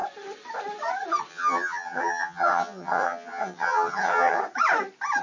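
Several Bernese Mountain Dog puppies vocalising together as they crowd a food bowl: a near-continuous chorus of overlapping whines and squeals that rise and fall in pitch.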